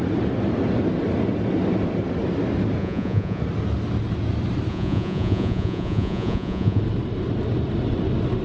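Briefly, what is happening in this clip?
Touchless car wash dryer blowers blasting air over the minivan, heard from inside the cabin as a loud, steady, deep rush.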